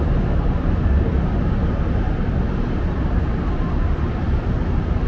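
Steady distant city traffic noise heard from high above the road: an even rumble and hiss with no single vehicle or event standing out.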